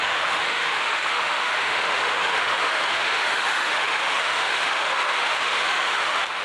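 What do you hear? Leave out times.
A Honda scooter riding through rain and floodwater.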